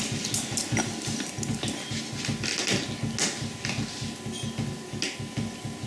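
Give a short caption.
Fast, steady patter of water drops falling from the nozzles of a falling-water generator into its catch containers.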